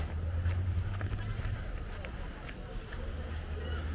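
Outdoor ambience: a steady low rumble with faint, distant voices and a few light clicks.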